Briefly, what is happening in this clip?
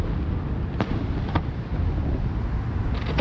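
Fireworks display.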